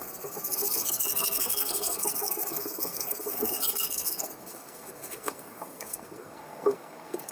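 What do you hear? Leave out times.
Abrasive stone of a guided knife-sharpening system scraping back and forth along the edge of an M390 steel chef knife in repeated strokes.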